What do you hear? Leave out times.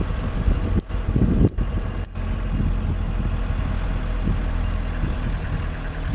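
Motor vehicle engine running steadily while travelling along a road, a low hum with road noise.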